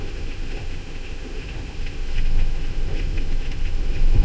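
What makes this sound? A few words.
water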